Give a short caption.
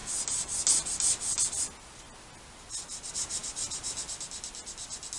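Alcohol marker nib rubbing over sketchbook paper in quick back-and-forth strokes as it blends colour.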